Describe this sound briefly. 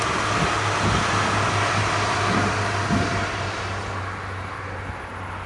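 Diesel multiple unit passing by.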